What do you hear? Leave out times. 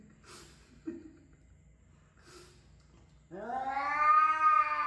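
Two domestic cats yowling at each other in a face-off.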